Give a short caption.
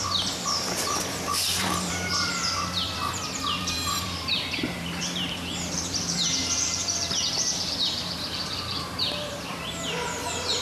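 Many birds chirping and calling at once, a dense chatter of short, quick notes, over a steady low hum.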